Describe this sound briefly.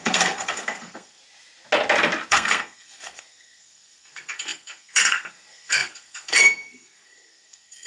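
Kitchenware being handled.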